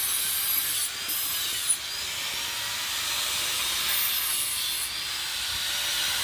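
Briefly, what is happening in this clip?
Handheld electric angle grinder sharpening the edge of a steel knife blade. The abrasive disc rasps continuously on the metal, with a high whine that wavers up and down as the pressure on the blade changes.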